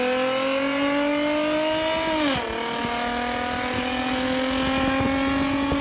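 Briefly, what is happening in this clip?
V6 car engine pulling at full throttle during a roll race, its pitch climbing steadily through the gear.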